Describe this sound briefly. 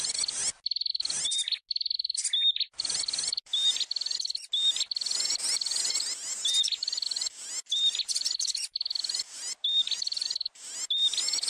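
Prenjak (prinia) lure call: rapid, high-pitched chirping and chattering, repeated over and over and broken by brief abrupt gaps.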